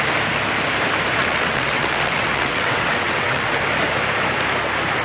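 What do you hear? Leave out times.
Rain-swollen stream rushing over rocks in white-water rapids: a steady, unbroken roar of churning water.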